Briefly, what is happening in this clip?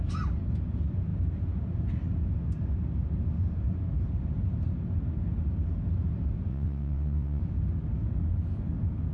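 Steady low rumble of airflow and engines inside the cabin of an Airbus A380-800 on approach with its flaps extended.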